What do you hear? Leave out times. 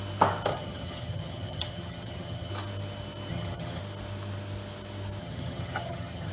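A utensil knocking against a mixing bowl while cocoa batter is stirred.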